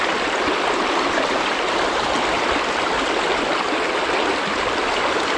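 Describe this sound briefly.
River water rushing steadily past close by, a continuous even wash of flowing current.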